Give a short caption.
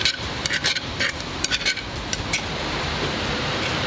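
Spoon and fork scraping and clinking against a cast iron sizzling plate while scooping sisig.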